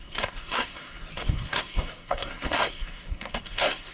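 A long thin wooden rolling pin knocking and rolling on a round wooden board as thin flatbread dough is rolled out and lifted, with light sharp knocks about twice a second.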